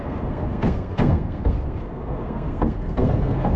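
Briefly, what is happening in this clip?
Tram 66 running along its track: a steady rumble of wheels on rails, with several sharp clicks and knocks as the wheels pass over rail joints.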